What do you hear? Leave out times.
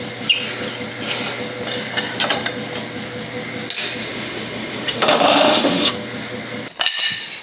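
Steel grinding-wheel mounting hub and flange parts being handled and taken apart by hand: scattered light metal clinks and knocks, with a couple of short rubbing stretches.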